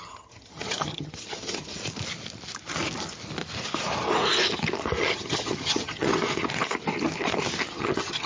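Cooked king crab shell being cracked and broken apart by gloved hands: a dense, irregular run of snapping and crackling clicks as the shell pieces break off.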